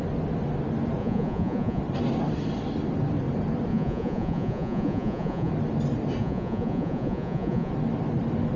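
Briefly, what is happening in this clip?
Steady jetliner cabin noise at cruise, heard from a window seat beside the wing-mounted turbofan engine: an even low rumble of engine and airflow with a faint steady hum.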